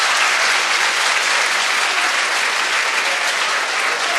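Theatre audience applauding, a dense continuous clapping that eases off slightly near the end.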